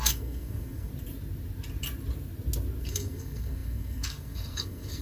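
Thin wire hook scraping and clicking against a coiled spring inside the water heater's metal check-valve fitting: a scattering of small sharp clicks at irregular moments over a low steady rumble, as the old check-valve spring is fished out.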